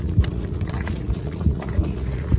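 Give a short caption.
Small boat engine running steadily.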